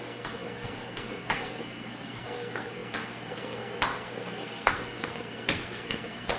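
Sparse, irregular light clicks and taps over a steady low hum.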